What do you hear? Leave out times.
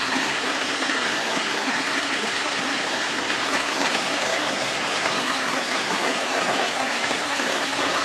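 Small stream spilling over a low drop of stones: a steady rush of running water.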